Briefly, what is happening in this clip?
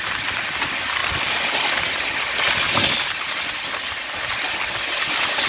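A train running along the track, heard from aboard.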